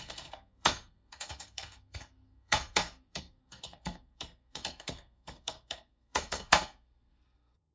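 A quick, irregular run of sharp clicks and taps, some bunched in rapid clusters, over a faint low hum; the clicks stop shortly before the end.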